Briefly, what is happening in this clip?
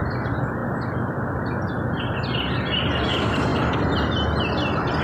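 Small birds chirping now and then over a steady, even background noise.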